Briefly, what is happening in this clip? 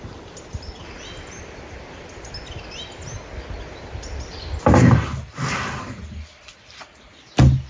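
Small birds chirping and singing in short repeated phrases over a steady background hiss, with a few dull low thumps.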